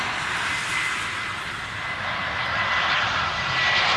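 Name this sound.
jet airliner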